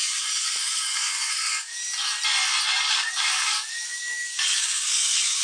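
Handheld corded power tool abrading car-body sheet metal in four or five bursts of harsh, hissing grinding. In the short lulls between them the tool's motor whine is heard spinning up and running free.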